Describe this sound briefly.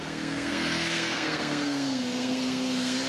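Turbocharged diesel engine of a Pro Stock pulling tractor running at full load while dragging a weight-transfer sled, with a high whine over the engine note.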